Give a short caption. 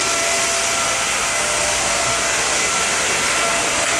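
Samsung Jet VS70 cordless stick vacuum running steadily on carpet: a steady motor whine over rushing air, with scattered small clicks.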